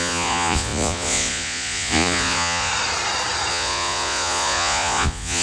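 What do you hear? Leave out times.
Carpet extraction stair tool pulling air and water through stair carpet: a steady loud hiss of suction that swells and fades as the wand is pushed and drawn across the treads.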